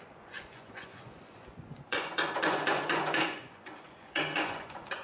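Metal spatula scraping and knocking against a steel kadhai while stirring a thick masala paste as it roasts on low heat. There is a quick run of clicks and scrapes about two seconds in and another shorter run near the end.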